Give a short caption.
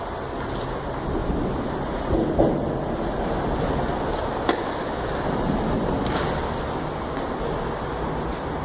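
Tennis racquets hitting the ball during rallies.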